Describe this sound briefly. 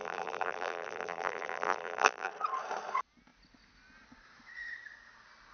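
Steady rushing noise of a bicycle being ridden along a paved cycle path, tyre roll and wind on the microphone, with occasional clicks and rattles.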